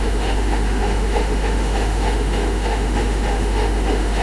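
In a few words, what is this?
ticking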